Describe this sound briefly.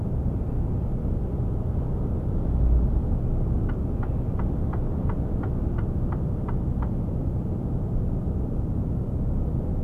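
Mercedes-Benz Actros 1848 truck heard from inside the cab while cruising at motorway speed: a steady low engine drone mixed with road and tyre rumble, with an occasional low thump.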